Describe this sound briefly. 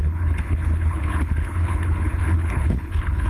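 Steady, loud wind rumble and road noise from riding a bicycle at speed, picked up by a seat-post-mounted GoPro Hero 2 in its housing: a deep, constant buffeting with a hiss over it, and no distinct events.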